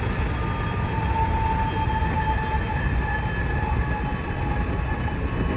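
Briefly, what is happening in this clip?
JR West 207 series electric train running at speed, heard from the driver's cab: a steady rumble of wheels on rail with a few faint, steady whining tones above it.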